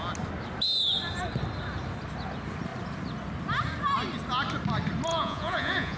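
Children's high-pitched shouts and calls on a football pitch over a steady outdoor background hiss, with a brief sharp high cry about half a second in and a burst of several calls near the end.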